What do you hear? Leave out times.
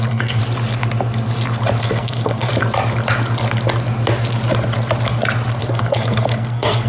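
Metal spoon stirring a thick mayonnaise-based dip in a stainless steel mixing bowl: irregular clinks and scrapes of the spoon against the bowl, a few of them sharper and louder. A steady low hum runs underneath.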